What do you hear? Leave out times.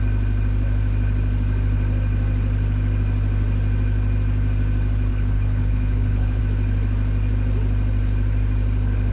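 Boat taxi's engine running at a steady speed, a loud, even drone heard from on board.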